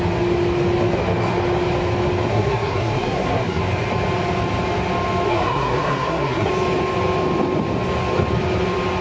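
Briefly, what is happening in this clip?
A JR West 103 series electric commuter train running, heard from inside the car: steady wheel and rail rumble with the whine of its MT55 traction motors humming at a nearly constant pitch, and a few faint knocks from the track.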